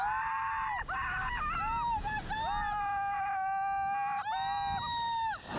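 Two riders screaming as a slingshot reverse-bungee ride catapults them upward: long, high, held screams one after another with short breaks for breath, at times overlapping, over the low rush of wind on the microphone.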